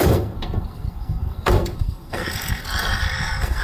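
Renault Kangoo's rear barn doors slammed shut, one and then the other, two solid thuds about a second and a half apart. A fainter bird call follows in the background.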